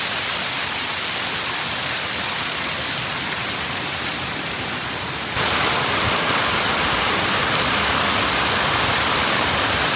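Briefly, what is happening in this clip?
Shiraito Falls, a wide curtain of many thin streams of water spilling over a moss-covered rock face into a pool, making a steady, even rushing and splashing.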